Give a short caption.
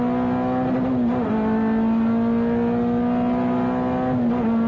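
Inside the cabin of a 1996 Honda Integra DC2 Type R race car.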